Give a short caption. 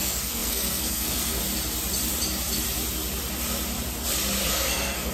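Food sizzling in a hot pan on the stove.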